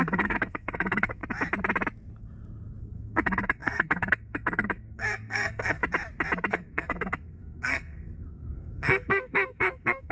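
Mallard duck call blown in quacks, in several runs of short, rapid notes with brief pauses between them, as hunters call to incoming ducks.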